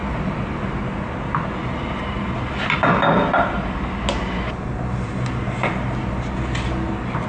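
Tableware being handled and set down on a wooden tray and countertop: a short cluster of knocks and clinks about three seconds in, then a few single light clicks.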